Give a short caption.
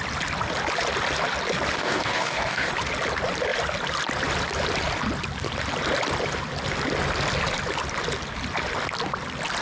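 Small waves lapping and trickling around a camera sitting at the surface of shallow sea water, with many small splashes and ticks.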